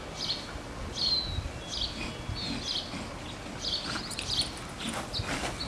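A small bird chirping over and over, with short high calls roughly one or two a second. A few faint rustles or knocks come through in the second half.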